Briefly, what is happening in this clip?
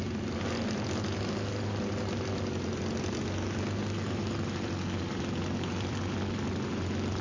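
Several classic four-stroke racing motorcycle engines, among them a BMW flat-twin and a Benelli, running together at a steady idle, loud and even, with no big revs.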